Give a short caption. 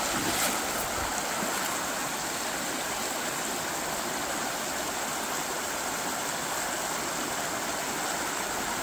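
Shallow rocky stream rushing steadily over stones in small rapids.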